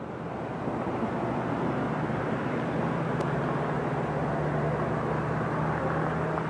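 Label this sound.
engine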